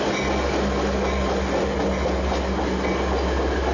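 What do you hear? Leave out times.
Metra commuter train, an MP36PH-3S diesel locomotive leading bilevel coaches, rolling into the station. A steady low rumble carries through.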